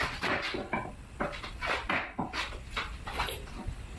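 Short wooden knocks and clicks in a quick irregular series, the loudest about two seconds in: Douglas fir stretchers and domino tenons being handled and fitted into mortises for a dry fit.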